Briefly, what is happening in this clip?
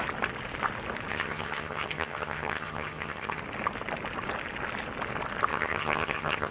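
Beef and onions stewing in a cast-iron cauldron over a fire, giving a steady sizzling and bubbling of meat juices with fine crackles throughout.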